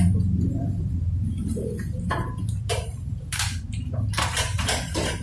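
Kittens eating from a shallow metal tray: irregular sharp clicks and taps of chewing and of food against the tray, more frequent in the second half.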